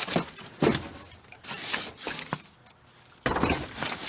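Cardboard boxes and packaging being shifted and rummaged through by hand, with crinkling rustles and a few sharp knocks. There is a brief lull just before three seconds, then louder rustling.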